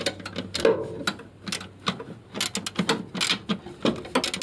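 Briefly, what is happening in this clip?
Small ratchet wrench clicking in quick, uneven runs, with clinks of metal on metal, as the mounting nuts of a clutch master cylinder are run down on the firewall studs.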